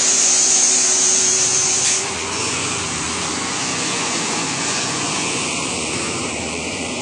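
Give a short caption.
Kenworth semi-truck's diesel engine running hard, pulling a heavy lowboy trailer past at close range.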